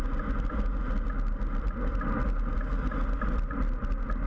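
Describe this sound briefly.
Steady wind roar buffeting a bike-mounted GoPro camera's microphone as the road bike rides at speed, with a deep rumble underneath.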